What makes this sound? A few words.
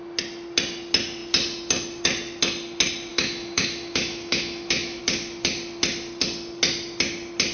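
power hammer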